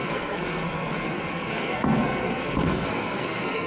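A heavy steel sledge hammer head knocked down onto a hard floor: one sharp clunk about two seconds in and a lighter knock just after, over steady background noise.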